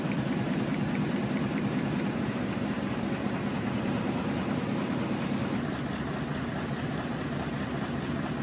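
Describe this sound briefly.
Goss Community web offset newspaper press running at production speed: a loud, steady mechanical din of rollers and printing units, a low hum under a fast, even clatter.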